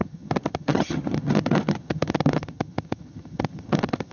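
Handling noise: an irregular run of quick knocks, taps and rubs from fingers on a phone as it is moved around.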